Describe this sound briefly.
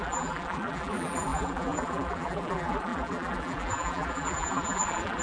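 Steady traffic noise from a busy multi-lane urban ring road, a continuous rush of tyres and engines, with short high chirps scattered through it.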